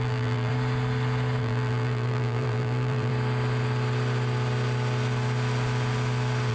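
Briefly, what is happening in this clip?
Powered paraglider trike's engine and propeller running steadily at cruise power in flight, a constant loud drone with a strong low hum, heard close up with airflow noise.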